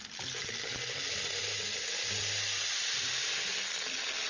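Some two thousand plastic pony beads pouring from a compartment tray into a clear bowl: a continuous dense rattle of small hard beads landing on the bowl and on each other, easing off at the very end.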